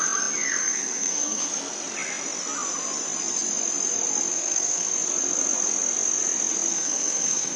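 Steady high-pitched chorus of field insects such as crickets, one unbroken shrill tone that holds through.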